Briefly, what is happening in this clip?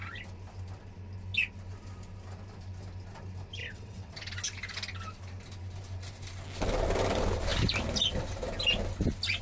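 A flock of budgerigars chirping in short, scattered calls.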